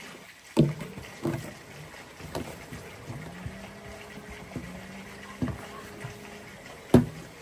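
Scattered knocks and taps of hands working jute twine on a wooden tabletop, the sharpest about half a second in and again near the end. Under them a faint low hum slides up in pitch and then holds steady, twice.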